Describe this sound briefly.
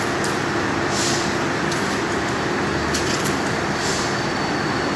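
Steady hum of a kitchen fan, with faint clicks as tomatoes are cut into quarters with a small knife and dropped into a metal baking tray.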